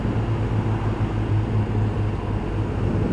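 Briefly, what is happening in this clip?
Kawasaki ZZR1200 inline-four engine running steadily at a cruise, mixed with wind and road noise.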